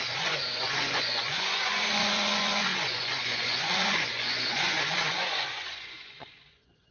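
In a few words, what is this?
electric sander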